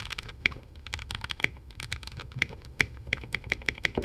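Anne Pro 2 60% mechanical keyboard being typed on: a quick, irregular run of keystroke clicks.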